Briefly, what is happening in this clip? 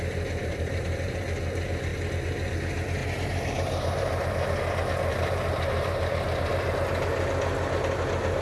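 A tractor's diesel engine runs steadily with an even, fast low throb while it powers a wheat thresher, mixed with the thresher's drum churning through straw.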